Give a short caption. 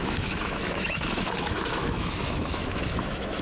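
Mountain bike ridden along a dirt trail: wind rushing over the microphone and tyres rolling, with many small rattling clicks from the bike.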